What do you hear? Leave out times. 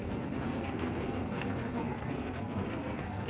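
Wheeled suitcase rolling over a concrete path with a steady low rumble, with footsteps of people walking.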